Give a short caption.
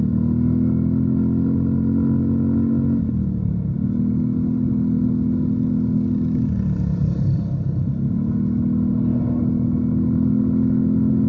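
Yamaha NMAX 155 scooter's single-cylinder four-stroke engine, breathing through a DS4 aftermarket muffler, running at steady cruising revs.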